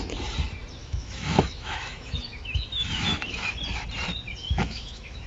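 Kitchen knife cutting through raw meat on a wooden cutting board, with soft knocks now and then as the blade meets the board. Faint birdsong chirps in the background.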